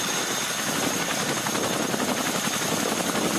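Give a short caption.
CH-47 Chinook helicopter running on the ground: its twin tandem rotors turning with a fast rhythmic beat and its two turboshaft engines giving a steady high whine.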